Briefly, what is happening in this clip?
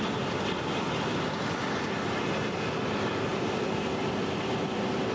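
Combine harvester running steadily at full work, a loud, unbroken machine noise, while it unloads grain through its auger spout into a trailer alongside.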